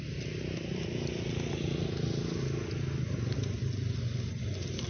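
A motor vehicle's engine running steadily, its low hum growing a little louder about a second in, with light crackles of dry leaves being handled.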